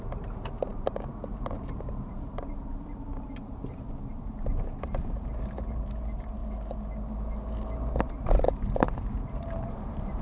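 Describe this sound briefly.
Car driving, heard from inside the cabin: a steady low rumble of engine and road, with irregular clicks and knocks scattered through it.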